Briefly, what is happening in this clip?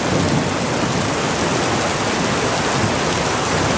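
Rain falling steadily, an even rushing hiss.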